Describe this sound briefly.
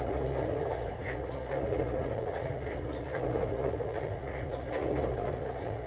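1947 MacEntee bore pump running steadily with a constant low hum, freshly fitted with a new return valve and top washer. Scattered light clicks sound over it.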